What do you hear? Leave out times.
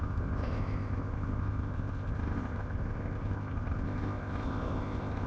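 Motorcycle engine running steadily at low speed as the bike rolls slowly over cobblestones, heard from the rider's position.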